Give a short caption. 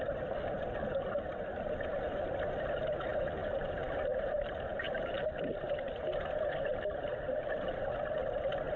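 Muffled underwater sound in a swimming pool heard through a submerged camera.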